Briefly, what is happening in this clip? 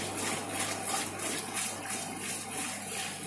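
Water pouring in a steady stream into a plastic bucket inside a glass aquarium, the bucket brimming and overflowing down its sides onto the sand bed.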